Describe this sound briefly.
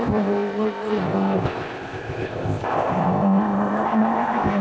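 Rally car engines revving hard at full throttle, the pitch climbing and dropping back at each upshift.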